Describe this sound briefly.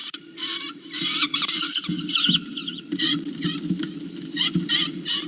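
A live prey bird screaming in distress as a peregrine falcon chick chases it.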